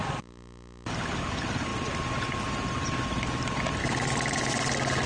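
Steady rumble of a moving vehicle, heard from inside, cutting out briefly about half a second in. About 4 s in it jumps to a louder rumble with a steady high whine.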